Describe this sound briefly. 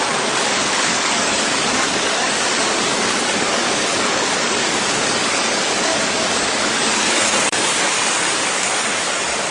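Rushing water of a rocky forest stream, a steady, unbroken noise.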